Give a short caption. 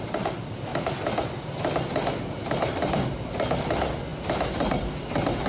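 Container freight train passing close by.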